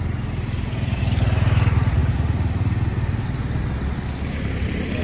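A vehicle engine running, with a low pulsing sound that swells louder about one and a half seconds in and fades back.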